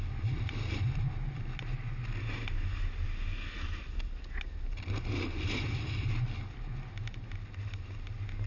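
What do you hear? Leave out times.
Snowboard sliding and carving over packed snow, its edge scraping and hissing.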